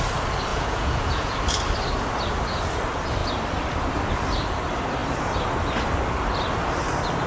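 Outdoor ambience: small birds chirping in short calls every second or so over a steady low rumble, with one sharp click near the end.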